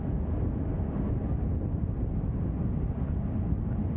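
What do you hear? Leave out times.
Wind buffeting the microphone on the bow of a moving sightseeing ship, a steady low rumble mixed with the ship under way.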